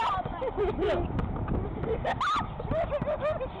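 Several people shouting and laughing excitedly without clear words, with a louder, higher shriek about two and a half seconds in.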